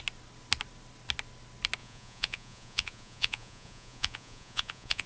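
Mechanical keyboard keys pressed one at a time, about two a second. Each press is a sharp, quick double click.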